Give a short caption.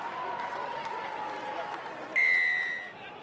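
Stadium crowd cheering and shouting.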